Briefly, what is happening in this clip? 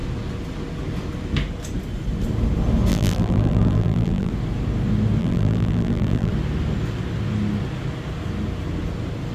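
Cabin sound of a New Flyer XDE60 articulated diesel-electric hybrid bus.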